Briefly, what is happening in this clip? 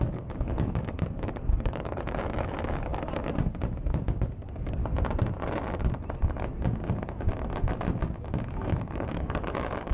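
Aerial fireworks shells bursting in a display: many sharp bangs in quick, irregular succession over a continuous low rumble.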